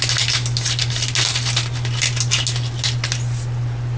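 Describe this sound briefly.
Small plastic zip-top bag of LEDs crinkling as it is handled and opened and an LED is taken out.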